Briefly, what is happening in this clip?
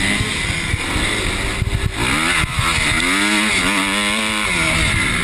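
Motocross bike engine revving hard under racing throttle.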